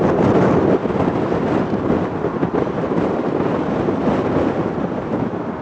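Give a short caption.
Tecnam P2006T twin-engine light aircraft flying overhead, its two Rotax piston engines and propellers giving a loud, steady, rough drone.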